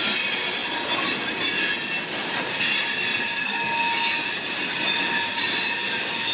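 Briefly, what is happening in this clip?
Freight train of open-top coal hopper cars rolling past, with a steady rumble of steel wheels on rail and continuous high-pitched wheel squeal.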